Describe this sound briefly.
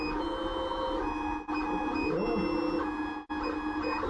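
3D printer's stepper motors whining through bed-leveling probe moves, each move a steady tone at its own pitch.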